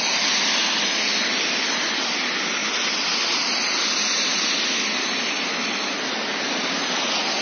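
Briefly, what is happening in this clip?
Cars passing on a rain-wet road, their tyres hissing through the water, each one swelling and fading as it goes by, over a steady wash of traffic and rain noise.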